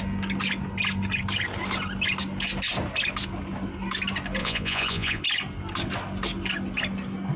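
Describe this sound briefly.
Rose-ringed (Indian ringneck) parakeets squawking in a cage: a rapid, uneven string of short calls all through.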